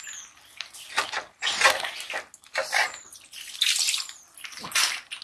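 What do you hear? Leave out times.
Food sizzling in a small wok over a wood fire, in irregular hissing surges as it is stirred.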